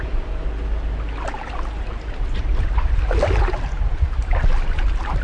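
Pool water sloshing and splashing as a person wades through it and climbs out over the edge, over a steady low rumble.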